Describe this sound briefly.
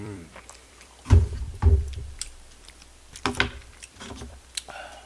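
Close-miked chewing of soft, chewy rice cakes (tteokbokki): wet mouth smacks and clicks.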